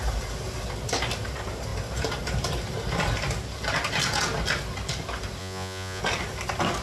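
Plastic pasta packet crinkling and rustling in short scattered bursts, with a few light clicks, as fresh tortelloni is tipped out into a saucepan.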